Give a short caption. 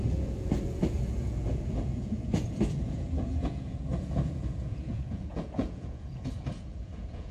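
Enshu Railway 1000-series electric train (set 1001F) pulling away from the station.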